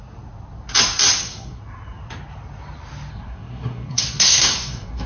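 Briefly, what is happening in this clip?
Handling noises of a plastic exterior refrigerator vent cover on an RV camper's side wall being unlatched.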